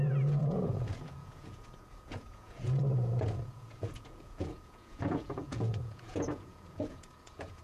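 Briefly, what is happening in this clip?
Lion roaring.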